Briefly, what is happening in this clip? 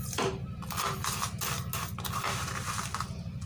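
A metal spoon digging into and scooping caustic soda pearls from a plastic tub.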